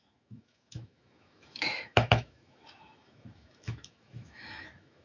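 Rubber stamp mounted on a wooden block being set down and pressed onto paper over a cutting mat: a few short knocks and clicks with faint paper rustle. The loudest is a quick double knock about two seconds in.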